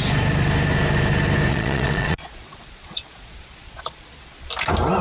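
A car engine running steadily, cut off abruptly a little over two seconds in, then near silence. Near the end a 2017 Kia Rio's engine is started from a −40 °C cold soak, coming in suddenly with a pitch that rises and falls over and over.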